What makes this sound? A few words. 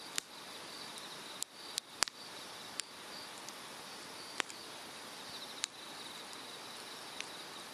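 bonfire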